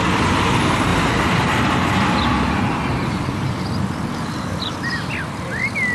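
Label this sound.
sparrow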